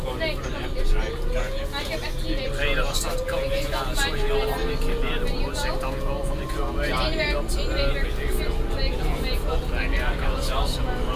Europaplein, Amsterdam, Netherlands - (305) Metro platform + ride
Binaural recording of metro platform + subsequent metro ride. Unfortunately, the exact location is unsure, but start at Europaplein is pretty feasible.
Recorded with Soundman OKM + Sony D100